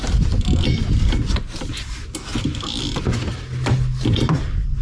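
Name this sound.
whistling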